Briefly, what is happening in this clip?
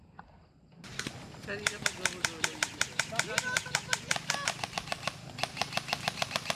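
Airsoft electric rifles (AEGs) firing in fast bursts, a rapid rattle of sharp clicks. The firing thins to scattered shots for a while.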